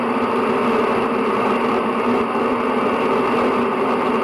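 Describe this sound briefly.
Bathroom exhaust fan running steadily: an even rush of air with a constant low hum, unchanging throughout.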